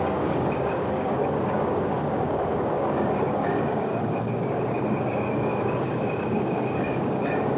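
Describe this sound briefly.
Steady rumble and clatter of a heavy vehicle on a war-film soundtrack.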